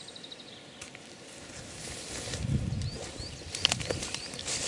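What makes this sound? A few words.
footsteps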